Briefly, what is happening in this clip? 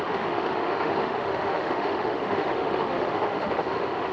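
Electric skateboard's wheels rolling over rough asphalt.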